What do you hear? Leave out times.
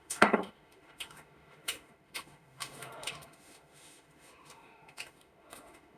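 Close-up eating and drinking sounds: slurps and swallows from a steel cup and a glass, with a spoon clinking in a small steel bowl.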